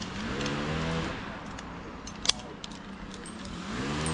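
A tree climber's strained grunts of effort while hauling himself up the rope, two of them, each rising in pitch and then holding. A sharp metallic clink of climbing hardware comes in between.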